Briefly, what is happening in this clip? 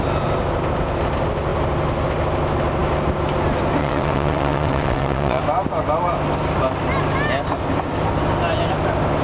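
Ferry engine running at a steady pitch, with people's voices in the background.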